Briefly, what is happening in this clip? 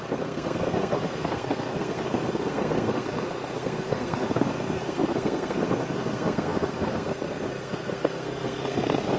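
Kawasaki Ninja 300's parallel-twin engine pulling away from a stop, revving up in two rising sweeps with a gear change between them.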